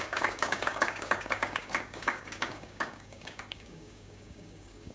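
A small group of people clapping their hands in a room, the claps thinning out and dying away about two and a half to three and a half seconds in.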